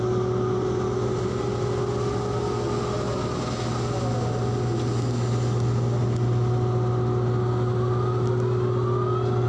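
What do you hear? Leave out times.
Floating crane machinery running while the coal grab is hoisted and swung: a steady low diesel drone with a constant hum.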